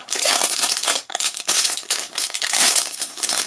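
Foil blind-bag wrapper crinkling and tearing as hands crumple it and pull it open, a dense, continuous run of crackles.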